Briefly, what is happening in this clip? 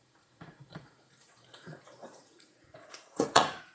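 Metal kitchen tongs lifting cooked angel hair pasta out of a pot: scattered light clicks and taps, growing busier.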